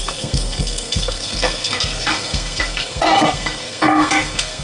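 Onion sizzling in hot oil in a pot, stirred with a utensil that scrapes against the pan, with louder scrapes about three and four seconds in.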